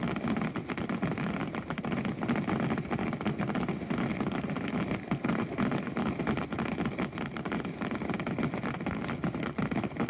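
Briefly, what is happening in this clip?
Daytime aerial fireworks: a dense, continuous crackle of many small shells bursting together.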